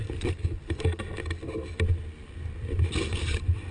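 Rumble and knocking from the microphone of an action camera being jostled against plastic. There are a few sharp knocks, one at the start and one about two seconds in.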